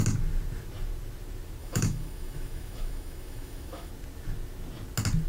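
A few sharp clicks at a computer: three distinct ones about half a second, two and five seconds in, with fainter ticks between, over a low room background.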